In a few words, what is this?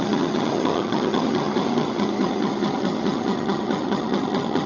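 hydraulic breaker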